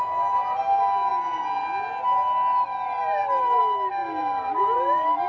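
Japanese ambulance siren sounding its two-tone 'pee-po', switching back and forth between a higher and a lower steady pitch, overlapped by several wailing sirens of other emergency vehicles that sweep down and back up in pitch.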